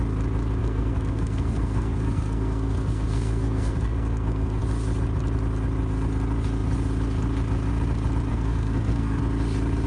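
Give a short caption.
A few handling clicks over near quiet.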